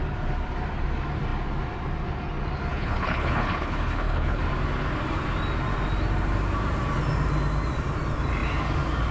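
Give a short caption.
Heavy recovery truck's diesel engine running under load while towing a car transporter, with steady road noise.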